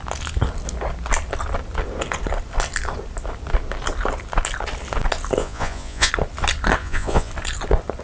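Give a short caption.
Close-miked chewing and biting of chicken and biryani rice: a dense, irregular run of small mouth clicks and bites throughout.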